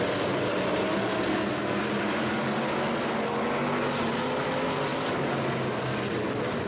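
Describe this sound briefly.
A pack of Factory Stock dirt-track race cars running at race speed, several engines overlapping with pitches rising and falling as the cars lift and accelerate through the turns, over a steady rush of noise from the field.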